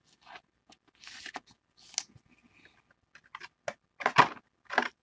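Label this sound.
card sleeve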